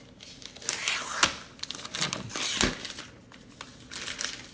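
Thin plastic protective wrap crinkling and rustling in several bursts as it is peeled off a laptop.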